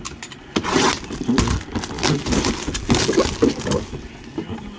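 A shrink-wrapped cardboard box being handled: irregular crinkling of the plastic wrap with light taps and knocks on the cardboard.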